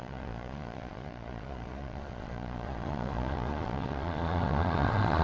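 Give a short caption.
GE center-cab diesel switcher locomotive running as it creeps forward.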